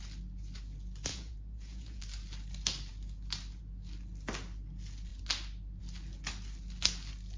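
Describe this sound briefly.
Irregular sharp clicks and crinkling from a cat wand toy's shiny ribbon streamers being swished and batted about, over a steady low hum.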